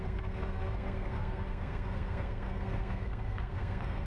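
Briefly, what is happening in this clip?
A 2000 Toyota MR2 Spyder's stock 1ZZ 1.8-litre four-cylinder engine running hard on track, heard from inside the cabin over heavy road and wind noise.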